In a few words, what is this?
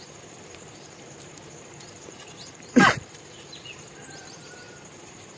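cough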